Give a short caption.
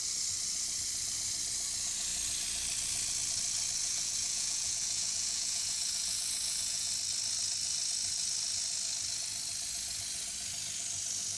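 Stuart 10V single-cylinder model steam engine running on compressed air.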